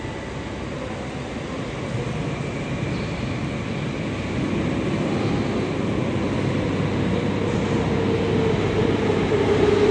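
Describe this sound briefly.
Moscow Metro retro train of vintage type A cars arriving at a station.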